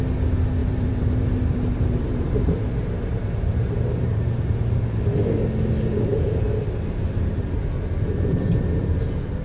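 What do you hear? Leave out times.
Alstom LINT 41 H diesel multiple unit standing with its diesel engines idling.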